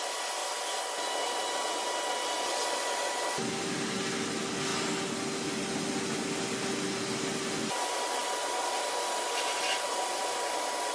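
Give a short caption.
Abrasive blast cabinet nozzle hissing steadily as compressed air drives media against the scale parts, stripping old green paint to bare metal.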